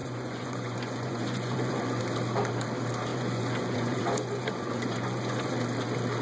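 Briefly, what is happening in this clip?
1986 Lady Kenmore top-load washer running a sudsy load, with a steady low hum under a steady rush of water from its detergent dispenser.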